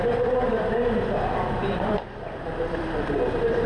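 Voices talking in the background, not close to the microphone, with a single sharp click a little over two seconds in, after which the sound briefly drops in level.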